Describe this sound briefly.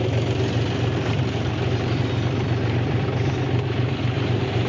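John Deere tractor's diesel engine running steadily, heard close from the driver's seat, with a strong low hum.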